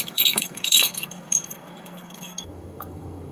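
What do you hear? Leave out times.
A cluster of small metallic clinks and rattles against an enamel mug as loose-leaf tea is put in.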